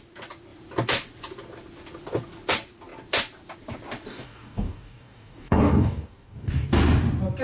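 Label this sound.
nail gun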